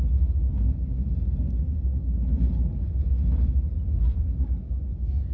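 Steady low rumble of a KTX high-speed train under way, heard inside the passenger cabin, easing a little near the end.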